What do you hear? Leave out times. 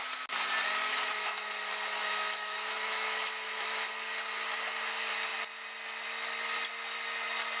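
Museum railway's diesel locomotive running and hauling the train, its steady engine note stepping up and down in pitch several times over a continuous noise of the wheels on the rails.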